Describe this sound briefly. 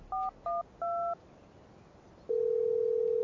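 Telephone keypad tones as a number is dialled: a quick run of about nine short two-note beeps.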